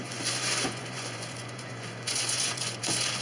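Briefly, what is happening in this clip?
Handling noises while painting with a brush.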